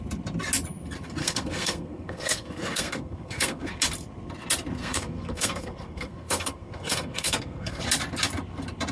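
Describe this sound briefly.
Sharp clicks and light taps as the fluorescent backlight tubes of a 30-inch Apple Cinema Display are unclipped from their holders and lifted out of the metal backlight tray.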